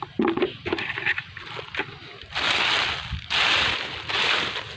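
Footsteps crunching through dry leaf litter, about one step a second through the second half. Before that come a few sharp knocks and clicks, the loudest about half a second in.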